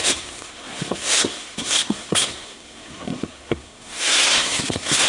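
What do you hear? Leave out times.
Snow being brushed off a tent fly by a gloved hand.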